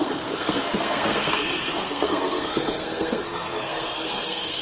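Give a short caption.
Z-scale model train running along the track.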